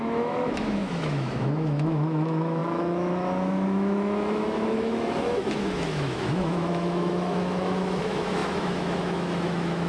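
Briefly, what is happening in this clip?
Toyota Supra's straight-six engine pulling through the gears. Its note climbs, drops sharply at each of about four gear changes, and holds steady between them, with wind noise from the open roof.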